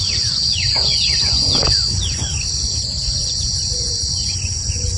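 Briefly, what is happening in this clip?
Steady outdoor chorus of insects trilling in several high-pitched bands, with many short falling chirps over it and a low rumble underneath.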